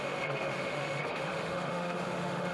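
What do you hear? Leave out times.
Radio-controlled 6x6 model truck (a 1/12 scale DUKW on a King Kong CA30 chassis) driving, its motor and drivetrain giving a steady hum with a few held tones.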